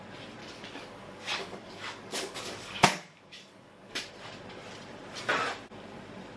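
Kitchen handling clatter: a few light knocks and scuffs over a low steady hum, with one sharp loud knock about three seconds in, like a cupboard door or container being shut, and a brief scraping rattle near the end as a wooden spoon stirs the cream sauce in the pan.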